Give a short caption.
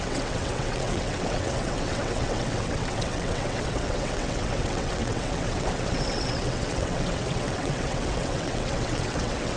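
Steady rushing noise like a flowing stream, even and unbroken, with a few faint high chirps.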